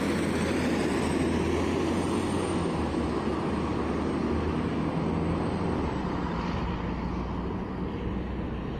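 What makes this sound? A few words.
fire engine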